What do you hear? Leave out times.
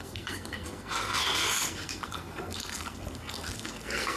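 Close-up eating sounds: two people slurping spicy cold bibim noodles.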